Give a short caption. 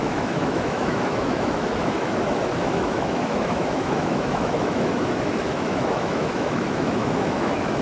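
Water of a small rocky waterfall cascading over stones and around a person sitting in it, a steady, even rushing that never lets up.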